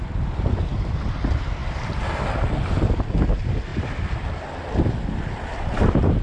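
Strong wind buffeting the microphone, with small waves washing and splashing against the rocks.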